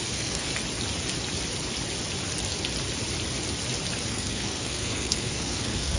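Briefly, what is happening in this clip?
Steady rain falling, with scattered drops ticking.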